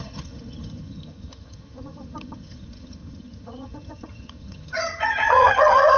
Netzow, Templin, Deutschland - hen-coop, roosters
village Netzow, hen-coop, impressive big roosters carking
(Sony PCM D50, Primo EM172)
Templin, Germany, 18 December 2016